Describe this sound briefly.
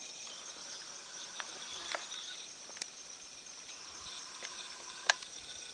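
Steady high-pitched chorus of crickets or similar night insects.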